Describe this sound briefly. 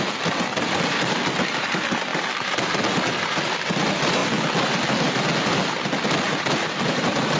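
Kerala temple-festival fireworks (vedikettu): a loud, continuous barrage of firecracker blasts, so dense that the bangs merge into one unbroken din.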